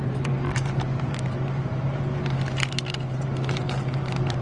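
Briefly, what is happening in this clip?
Steady low hum of an airliner cabin.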